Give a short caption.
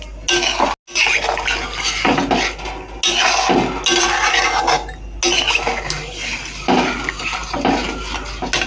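Metal spatula stirring chicken curry with potatoes and watery gravy in a metal kadhai, knocking and scraping irregularly against the pan.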